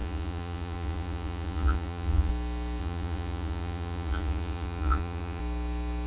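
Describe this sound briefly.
Steady low electrical hum.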